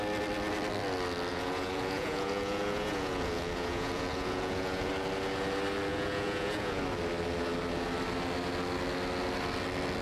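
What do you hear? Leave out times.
Yamaha Vixion's single-cylinder four-stroke engine, bored up to 200 cc, accelerating hard at full throttle through the gears.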